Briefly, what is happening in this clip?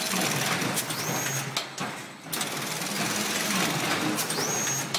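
An automatic paint brush head assembly machine running through its cycle, filling bristle into ferrules.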